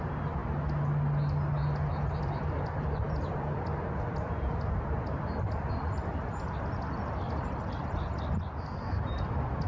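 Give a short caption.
Outdoor field ambience.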